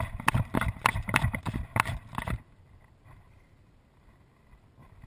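A quick, irregular run of about eight to ten sharp knocks and clacks over less than three seconds, then they stop.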